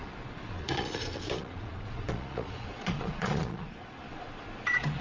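Dishes clattering against a microwave oven's glass turntable, with a loud clunk about three seconds in as the door shuts. Near the end comes a short keypad beep, and the oven's low hum starts as it begins heating.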